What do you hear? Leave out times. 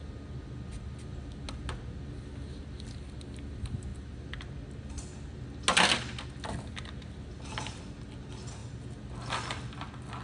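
Glue-pull dent-repair rig on an aluminium liftgate being worked by hand.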